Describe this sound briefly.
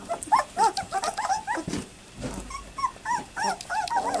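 Twelve-day-old German Shepherd puppies whimpering and squealing in short, high, wavering calls that come in clusters.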